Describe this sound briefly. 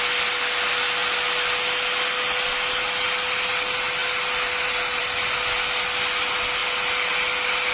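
Electric angle grinder with a thin cutting disc running steadily, a constant whine over a grinding hiss, as it grinds away the plastic body of an ABS wheel-speed sensor to expose the broken wire for soldering.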